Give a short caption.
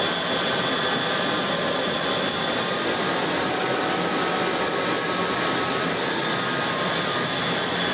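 Steady jet engine and airflow noise inside the rear cockpit of a Eurofighter Typhoon descending on approach to land, its twin EJ200 turbofans running with faint whine tones drifting above the rush.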